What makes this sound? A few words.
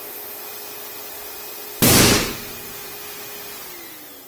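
balloon pump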